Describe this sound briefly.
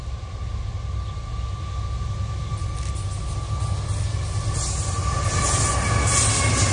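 Intermodal freight train approaching and rolling past close by.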